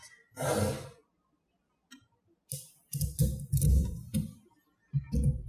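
Small neodymium magnetic balls clicking and snapping together as fingers press and reshape them. There is a brief rush of noise about half a second in, and clusters of quick clicks with soft knocks in the second half.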